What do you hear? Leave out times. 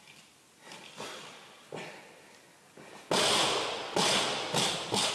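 Loaded barbell with 20 kg Eleiko plates dropped after a deadlift onto a rubber gym floor.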